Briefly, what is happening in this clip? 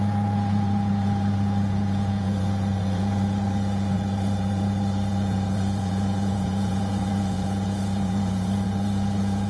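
Caterpillar wheel loader's diesel engine running steadily under load while it drives a Contant snowblower attachment that is throwing snow. It makes a constant deep hum with a steady higher whine above it.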